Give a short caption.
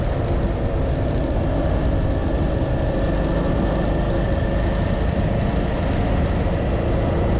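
Suzuki V-Strom 650's V-twin engine running steadily under way.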